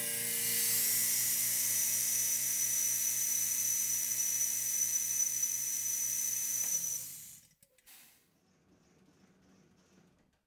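The electric motor-driven air blower of a 1906 Victor Auxetophone running loud and steady, a low hum under a high, even whine. About six and a half seconds in it is switched off and winds down, its pitch falling, stopping within a second.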